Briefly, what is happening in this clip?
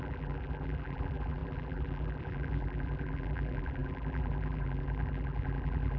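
Mercedes-Benz Citaro O530 city bus idling at standstill: a steady low engine rumble that keeps on without change of pace.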